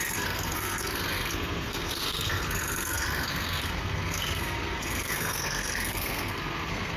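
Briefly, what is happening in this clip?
Handheld cordless water flosser running with its jet in the mouth: a steady pump buzz and water spray, with a thin tone that wavers up and down as the jet moves around the teeth.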